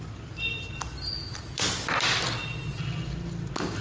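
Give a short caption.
Sharp plastic clicks and snaps from small glitter tubes and their caps being handled and opened, several times.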